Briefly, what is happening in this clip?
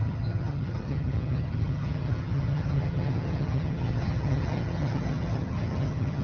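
Double-stack intermodal freight train's well cars rolling past: a steady rumble of steel wheels on rail.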